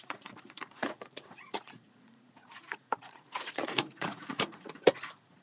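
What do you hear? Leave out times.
Dishes and plastic cups knocking and clinking with splashes of water as a child washes dishes at a sink.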